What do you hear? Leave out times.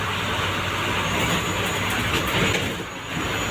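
MSRTC bus engine running under load, with road and cab rattle noise heard from inside the driver's cab.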